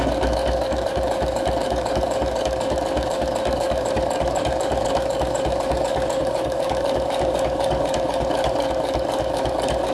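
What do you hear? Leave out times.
Brother domestic sewing machine, fitted with a spring-loaded free-motion foot, stitching continuously at a steady speed: rapid even needle strokes over a steady motor whine.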